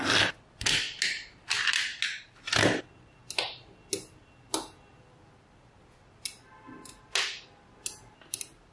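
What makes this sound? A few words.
magnet balls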